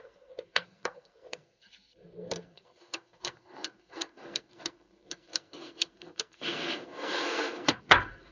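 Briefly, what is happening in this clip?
Small magnetic balls clicking sharply as strips of them are snapped together and pressed onto a wall. Longer stretches of rubbing and scraping come as the balls slide against each other and the tabletop.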